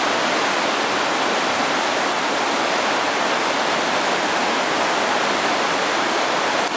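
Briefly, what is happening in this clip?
A fast mountain river rushing through a rapid: a steady, unbroken whitewater rush.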